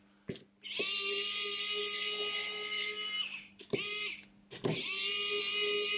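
Small electric tool motor whining in stretches of two to three seconds. It stops and restarts twice, with short blips between, and each restart rises quickly in pitch.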